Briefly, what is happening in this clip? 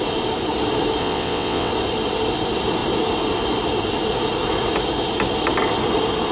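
TIG welding arc on steel, a steady, even hiss with a hum under it, the quiet arc that the welder calls peaceful and calming.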